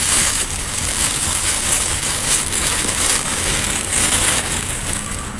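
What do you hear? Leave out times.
Mother cat licking and cleaning in the cloth-lined birthing box just after a kitten's birth: continuous close rasping and rustling against fabric.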